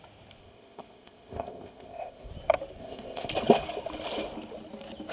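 A northern pike splashing into shallow water as it is released off a concrete ramp, loudest about three and a half seconds in, with a few light knocks and scuffs of handling before it.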